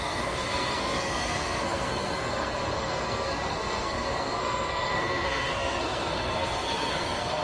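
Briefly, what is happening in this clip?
Electric hydraulic pump of a radio-controlled O&K RH6.6 model excavator whining steadily while it digs and swings, its pitch shifting slightly a few times as the arm works.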